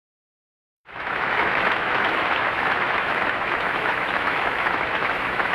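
Concert audience applauding: the sound cuts in abruptly about a second in, then the clapping stays steady and full.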